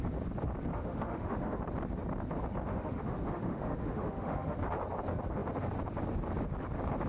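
Steady wind noise buffeting the microphone on a speedboat under way, mixed with its Mercury outboard motor running at speed and the rush of the churning wake.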